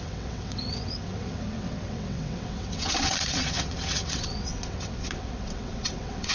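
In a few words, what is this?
dove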